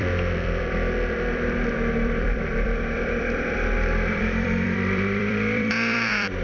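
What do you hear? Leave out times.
Cagiva Elefant 750's air-cooled V-twin engine running under way, its note rising and falling with the throttle.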